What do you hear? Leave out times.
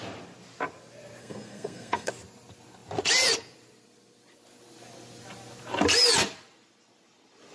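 Power drill driving screws into wood in two short bursts, the motor's whine rising in pitch and falling back each time.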